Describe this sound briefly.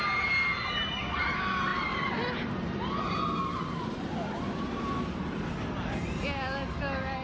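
Steel roller coaster train running along the track with a steady low rumble.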